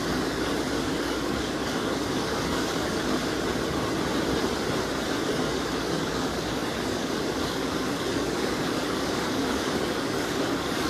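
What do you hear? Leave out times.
Sugarcane tramway bins rolling past on narrow-gauge rails, a steady rolling rumble of steel wheels on track.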